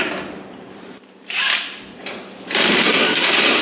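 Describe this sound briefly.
Tools working on the left-rear leaf-spring shackle of a leaf-spring Camaro street stock as the shackle is dropped down one hole.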